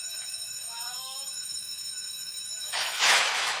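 Starting-gate bell giving a steady electric ringing that cuts off about three seconds in, as the stalls crash open with a loud burst of rushing noise from the horses breaking.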